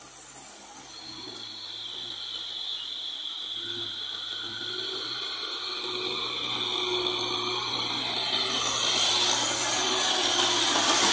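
Kubota tractor's engine and rear rotary tiller working through wet paddy soil, a steady mechanical hiss and hum that grows steadily louder as the tractor comes close.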